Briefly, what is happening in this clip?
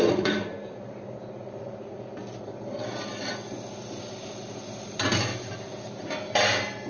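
A spatula stirring food in an aluminium kadai, scraping against the pan and knocking on its rim in clusters of sharp clinks, over a steady low hiss.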